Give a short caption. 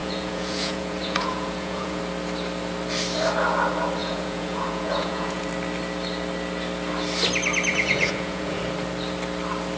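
Steady electrical hum with several fixed tones, with faint scattered clicks and rustles as the cards are handled.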